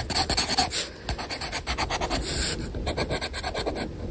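Pencil scratching faintly across sketchbook paper in quick, short shading strokes, busier in the first second and softer after.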